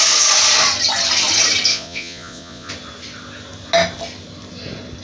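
Water poured from a glass into a stainless-steel pot, splashing loudly at first and fading away over about two seconds. A single sharp clink a little before the four-second mark.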